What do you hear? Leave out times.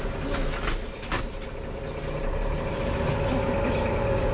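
Mercedes-Benz city bus heard from inside: a steady drivetrain hum with a held tone over a low rumble.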